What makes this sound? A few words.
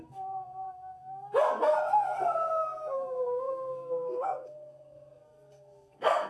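dog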